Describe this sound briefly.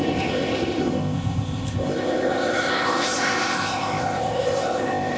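Diesel freight locomotive's air horn sounding in several blasts with short breaks, the last held longest, over the steady low rumble of the approaching train.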